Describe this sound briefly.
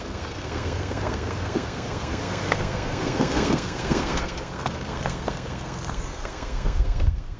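A four-wheel-drive vehicle's engine running at low revs, its hum shifting up and down, under heavy wind noise buffeting the microphone, with a few knocks and rattles.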